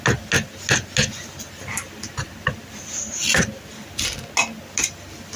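Palette knife tapping and dabbing acrylic paint onto the painting surface to lay on snow: a dozen or so light, irregular taps, with one longer stroke a little past the middle.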